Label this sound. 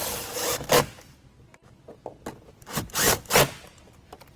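impact driver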